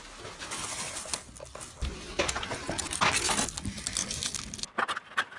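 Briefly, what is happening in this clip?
Crinkling and rustling of foil-faced insulation being handled.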